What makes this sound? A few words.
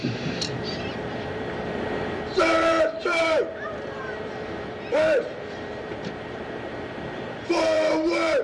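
drill commands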